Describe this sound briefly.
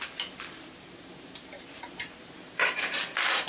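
Small metal parts on a mini lathe's power-feed cut-off stop being handled and adjusted: irregular metallic clicks and clinks in scattered clusters.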